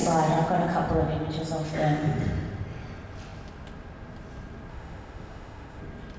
neoscenes: Talking Blak - Tony Birch - neoscenes: Talking Blak - Bindi Cole